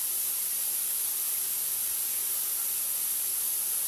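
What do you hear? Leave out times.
Terrarium misting system spraying through its nozzles.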